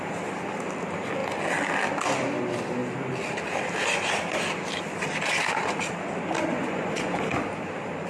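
Hands handling a small cardboard serum carton and a plastic serum bottle: short bursts of rustling and crinkling packaging, with a few sharp clicks, the sharpest near the end.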